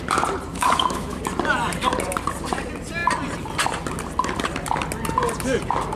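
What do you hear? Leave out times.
Pickleball paddles striking the hard plastic ball in repeated sharp pops, from this rally and the neighbouring courts.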